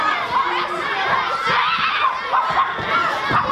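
A crowd of children shouting and cheering together, many high voices overlapping in a steady, loud din.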